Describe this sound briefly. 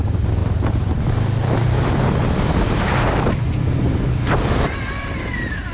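Sport motorcycle engine running steadily under way.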